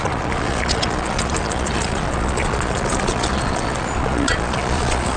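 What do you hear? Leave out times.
Cat eating chunks of wet cat food: faint, scattered chewing clicks over a steady outdoor background hiss.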